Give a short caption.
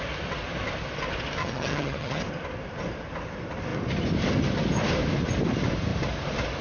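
ChME3 shunting diesel locomotive moving slowly past, its six-cylinder diesel engine running and its wheels clattering over rail joints and points. It grows louder as it nears.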